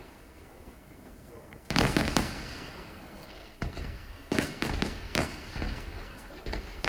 Brno Reservoir, Czech Republic | Brněnská přehrada, Brno-Kníničky, Česko - ”Ignis Brunensis“ Fireworks Competition
Festive event at Brno reservoir. Fireworks (shortened, provided by the Theatrum Pyroboli) and walk (with people) through an amusement park (by the reservoir).
Binaural recording, listen through decent headphones.
Soundman OKM Studio II microphones, Soundman A3 preamp. HRTF corrected, dynamic is lowered using multiband tool.